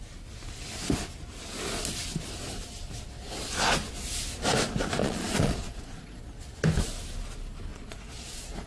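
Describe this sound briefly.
A large cardboard box being handled: cardboard sliding and scraping.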